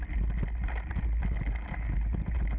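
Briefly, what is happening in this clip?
Heavy wind buffeting on a mountain-bike-mounted microphone, with a continual clatter and rattle of the mountain bike and its mount jolting over a rough dirt trail.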